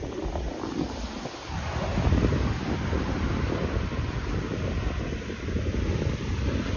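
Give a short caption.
Small waves breaking and washing up over a dark gravel beach, a steady hiss of surf, with wind buffeting the microphone as a low rumble.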